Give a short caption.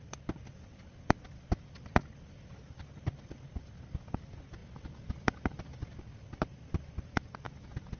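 Aari hook needle punching in and out of net fabric while chain-stitching zari thread.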